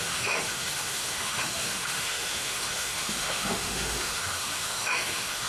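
Kitchen faucet running a steady stream of water onto basil leaves in a plastic colander, with hands turning the wet leaves under the stream. Two brief knocks break the steady splashing, about half a second in and near the end.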